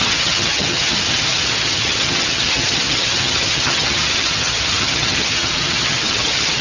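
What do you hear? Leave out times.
Steady hiss of rain, with a few faint raindrop ticks scattered through it.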